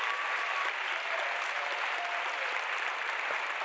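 An audience applauding. A long steady high note is held over the clapping until about a second in, then a lower note follows briefly.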